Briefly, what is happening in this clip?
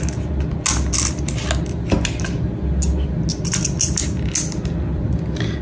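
Irregular small clicks and rattles of BBs being pushed one by one into a gas blowback rifle magazine with a loader.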